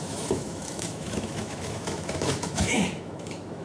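Utility knife slitting the packing tape along the seam of a cardboard box: the blade scraping over tape and cardboard, with a sharp click about half a second in and a louder stretch of scraping just before the end.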